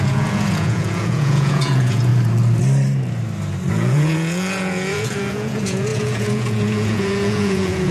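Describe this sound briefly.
Several small stock cars racing on a dirt track. Their engines rev up and down over and over, the pitch rising and falling as the cars pass along the straight.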